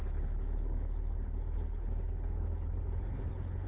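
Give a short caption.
Engine of a small riding vehicle running, heard as a loud, steady low rumble throughout.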